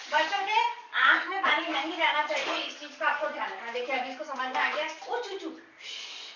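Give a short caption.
Water poured from a plastic mug over a toddler's head and splashing in a plastic baby bathtub, in a few separate pours, mixed with a woman's and a toddler's voices.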